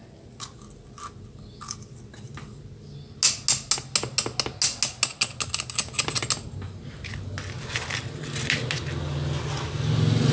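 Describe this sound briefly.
Quick runs of sharp metallic clicks and taps as small metal fittings on a pressure-washer pump's valve housings are handled and screwed together, coming in several clusters.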